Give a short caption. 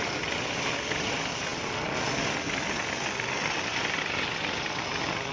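Homemade table-mounted circular saw ripping a coconut-wood plank lengthwise, the blade cutting steadily through the wood with an unbroken, even noise.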